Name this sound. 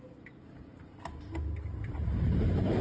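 washing machine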